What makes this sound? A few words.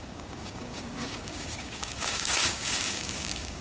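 slime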